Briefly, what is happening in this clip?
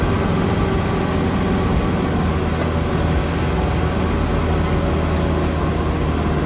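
Engine and tyre noise of a moving motor vehicle heard from inside the cabin: a steady low drone whose engine pitch slowly rises and falls as it drives along.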